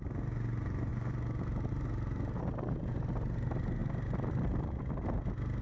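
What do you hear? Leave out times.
A vehicle engine running steadily on the move, a continuous low drone over road noise.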